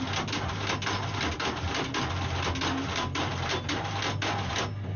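Landis shoe-sole stitching machine running as a sole is fed through it: the needle mechanism clacks about three times a second over a steady motor hum. The clacking stops briefly near the end, then starts again.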